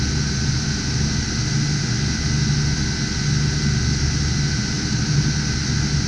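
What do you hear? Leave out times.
Cooling fans of GPU mining rigs running steadily: an even rush of air over a low hum, with a few thin, steady whining tones.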